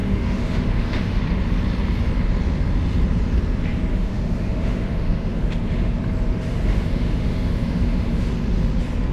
Albion St, Los Angeles, CA, USA - Construction of Albion Riverside Park
Morning construction sounds during the final construction phases of Albion Riverside Park.